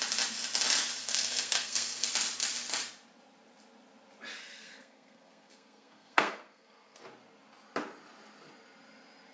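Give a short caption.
Gasless flux-core wire welder arc on a snowmobile exhaust pipe.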